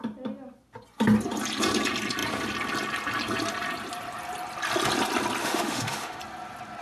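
Toilet flushing: a sharp start about half a second in, then water rushing down the bowl, surging again around four and a half seconds in before dropping to the quieter hiss of the tank refilling, with a steady tone from the refill valve.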